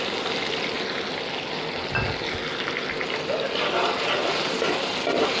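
Masala sizzling in hot oil in a nonstick frying pan, with a little water just added, while a metal slotted spatula stirs and scrapes it. There is a sharp click about one and a half seconds in and a few more near the end.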